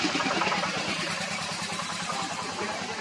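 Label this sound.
vehicle engine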